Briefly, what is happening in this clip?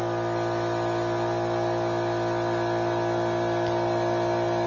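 Hydraulic press's pump motor running with a steady, unchanging hum made of several tones while the ram slowly crushes a pair of plastic sunglasses.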